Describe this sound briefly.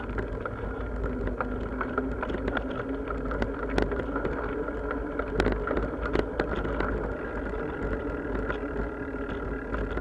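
Bicycle riding noise.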